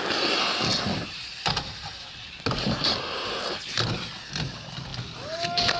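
Skate wheels rolling over rough asphalt, with several sharp knocks from landings and a grind on a wooden ledge. Near the end a steady high tone slides up, holds for about a second and slides back down.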